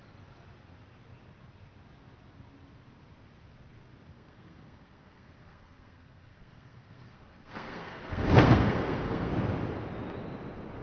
Soundscapes > Urban
250827 182841 PH Traffic and very loud thunderclap in Manila
Traffic and very loud thunderclap in Manila. I made this recording from the entrance of the Mall of Asia, located in Manila, Philippines. One can hear traffic in the wide wet street in front of the mall, and a very loud thunderclap on the left at #0:23. Quite impressive ! Recorded in August 2025 with a Zoom H5studio (built-in XY microphones). Fade in/out applied in Audacity.